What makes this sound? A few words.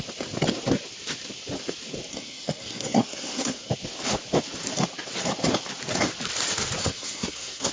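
digging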